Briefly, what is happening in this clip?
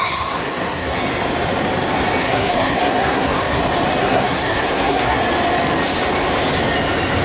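A locomotive air horn sounds four multi-note blasts, two of them long and the last short, over the rumble of passing trains. After the horn, a passenger train rolls past.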